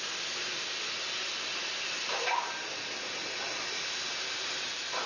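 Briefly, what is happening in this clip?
A steady hiss.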